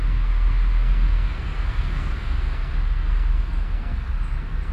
essen, emscherstraße, unter autobahnbrücke
Verkehrsgeräusche der Autobahn an Brücke über Zufahrtsstrasse zur Schurenbachhalde, vormittags
Projekt - Stadtklang//: Hörorte - topographic field recordings and social ambiences